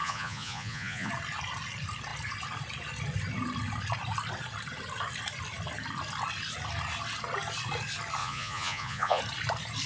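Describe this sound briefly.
Water splashing and sloshing in a metal basin as hands scrub and rinse a pig's head, over a steady hiss of running water.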